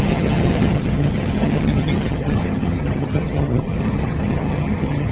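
Passenger express train coaches rolling past at speed: a loud, steady running noise of wheels on the track that eases slightly after about a second as the train moves away.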